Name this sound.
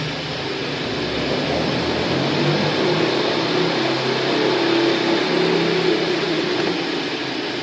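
motor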